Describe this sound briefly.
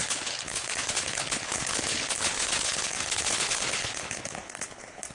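Ground fountain fireworks spraying sparks with a dense, rapid crackle.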